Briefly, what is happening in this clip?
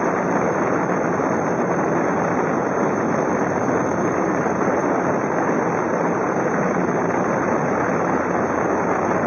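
GAUI QuadFlyer 330X quadcopter's four motors and propellers running steadily, heard from the camera on board: an even whirring rush with a thin high whine over it.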